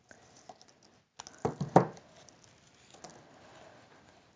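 Garden secateurs cutting a foliage stem: a couple of sharp snips about two seconds in, with quiet rustling of stems and foliage being handled.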